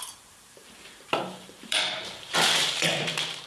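A person gagging and retching repeatedly into a plastic bag, a series of abrupt heaves about half a second apart, set off by eating pickled onions.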